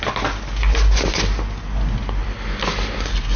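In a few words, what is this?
room tone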